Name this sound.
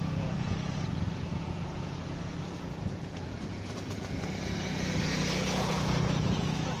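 tractor engine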